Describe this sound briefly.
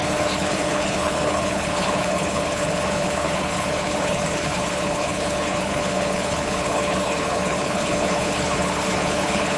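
Skid steer loader running steadily under load, its engine and hydraulics driving a rotary soil loosener that spins in the ground and sprays dirt. A steady machine hum that holds one pitch, with a rushing noise over it.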